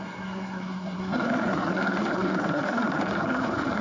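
Outboard motor of a small police patrol boat running steadily. It starts as a faint hum, then turns suddenly louder and fuller about a second in.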